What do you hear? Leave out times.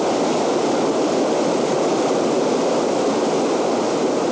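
Whitewater river rapids rushing, a loud steady wash of churning water with no let-up.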